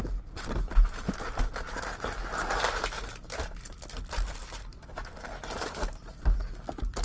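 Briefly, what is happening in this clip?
Trading-card packaging being opened and handled by hand: crinkling and tearing of wrappers with scattered clicks and light knocks of cardboard.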